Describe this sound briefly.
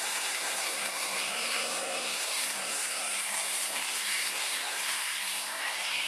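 Angle grinder cutting corrugated metal sheeting, running steadily.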